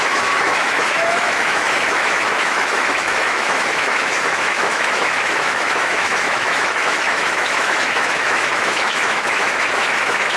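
Crowd applauding loudly and steadily.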